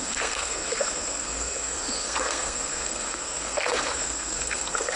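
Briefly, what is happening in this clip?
Shallow stream water flowing steadily while stones are set into the streambed by hand.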